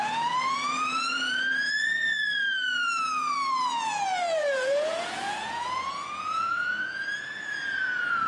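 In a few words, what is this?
fire engine siren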